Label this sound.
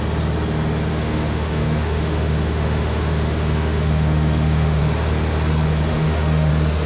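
airplane engine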